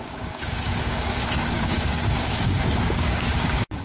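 Wind buffeting the microphone over a faint, steady low motor hum. The sound cuts out for an instant near the end.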